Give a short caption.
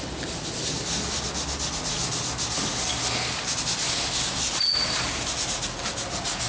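Dry pastel stick faintly rubbing and scratching across drawing paper, blending white into the shading.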